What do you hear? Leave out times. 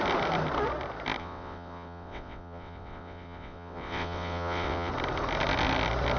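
Jeep Wrangler engine running as it climbs a dirt trail, heard from inside the cab.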